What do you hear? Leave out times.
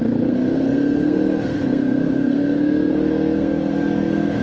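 Dirt bike engine heard from on board while riding, its pitch climbing under throttle and dropping at gear changes several times.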